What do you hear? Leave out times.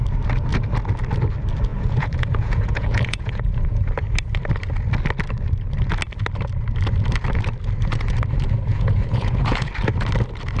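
Mountain bike rattling and clattering over rough trail, with many sharp knocks, under heavy wind buffeting on a ride-mounted camera microphone.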